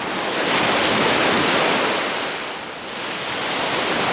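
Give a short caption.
Small ocean waves breaking and washing up a sandy beach.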